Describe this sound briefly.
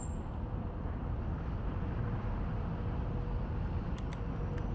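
Road traffic noise heard from a moving bicycle.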